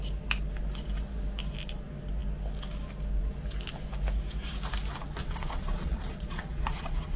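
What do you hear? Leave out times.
Small plastic model parts handled and pressed together by hand: scattered light clicks, taps and rustles over a steady low hum.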